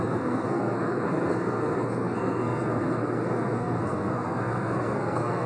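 Steady road and engine noise inside the cabin of a moving Volkswagen Gol, an even rumble with no changes.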